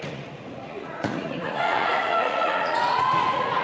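Volleyball being played in an echoing gym: two sharp smacks of the ball being hit, the louder about a second in. Then players and spectators shout, louder from about two seconds in.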